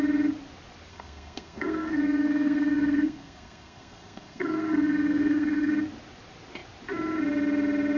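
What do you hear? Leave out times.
NEMA 23 stepper motor turning the lathe spindle through a toothed belt in 10-degree indexing steps.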